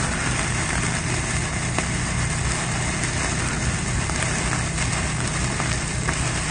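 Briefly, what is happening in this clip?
Wire sparklers burning with a faint fizzing crackle and scattered ticks.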